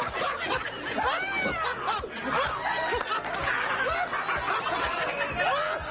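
Several people laughing at once, many voices overlapping in short rising and falling peals.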